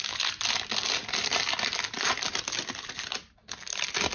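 Foil wrapper of a hockey trading-card pack crinkling as it is handled and opened: a dense, crackly rustle that stops briefly about three and a half seconds in, then picks up again.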